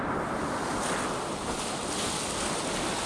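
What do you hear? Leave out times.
Class IV whitewater rapids rushing around a kayak, heard close from the boat: a dense, steady rush of churning water.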